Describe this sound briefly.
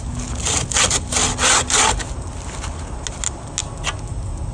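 Homemade frame bucksaw cutting through a log.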